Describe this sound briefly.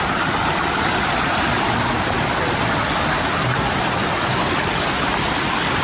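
Steady rush of running stream water.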